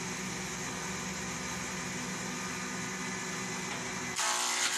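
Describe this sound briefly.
Electric thickness planer running steadily as a wooden board is fed through to plane it down to thickness.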